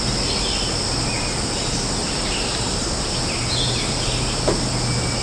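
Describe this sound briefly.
Outdoor ambience of insects droning steadily at two high pitches.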